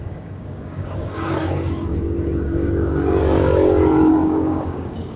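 A motor vehicle driving past: an engine drone that swells to its loudest about four seconds in and then fades, over a steady low rumble.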